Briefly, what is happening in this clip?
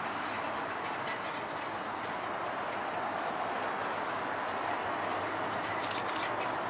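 DB Cargo Class 60 diesel locomotive (Mirrlees eight-cylinder engine) hauling a train of hopper wagons slowly past, engine running with a steady drone under the rumble and clatter of wheels over pointwork.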